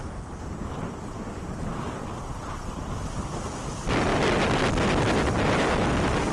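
Strong wind buffeting the microphone over choppy sea water, with a much louder gust setting in suddenly about three and a half seconds in.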